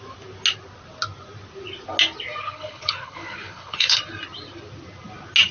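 A metal spoon clicking sharply against a glass serving dish, about seven irregular taps, as chopped kiwi is spooned onto milk.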